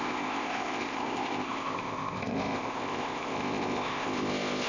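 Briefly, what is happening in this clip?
Small single-cylinder go-kart engine running steadily.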